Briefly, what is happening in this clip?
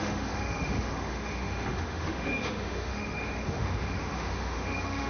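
Excavator's diesel engine running steadily under a reversing alarm that beeps at an even pace.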